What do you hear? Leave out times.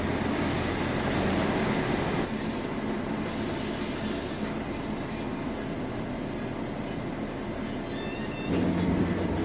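Steady rumbling vehicle noise.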